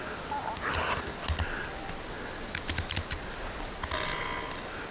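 Footsteps and small knocks on a woodland trail, with thin high-pitched chirps in the background.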